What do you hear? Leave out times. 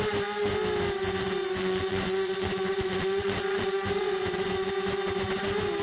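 Diatone Blade 250 quadcopter's four brushless motors and propellers buzzing loudly in flight, close to the onboard camera.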